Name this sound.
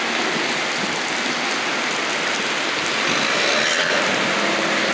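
rain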